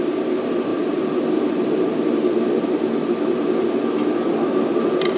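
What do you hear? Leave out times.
A steady droning hum with hiss that holds level throughout.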